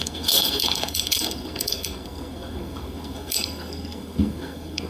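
Sharp clicks and light clinks of a cutting tool set against a plastic cutting mat as a fondant strip is cut to length. The loudest comes about half a second in, with a cluster in the first two seconds and two more single clicks later.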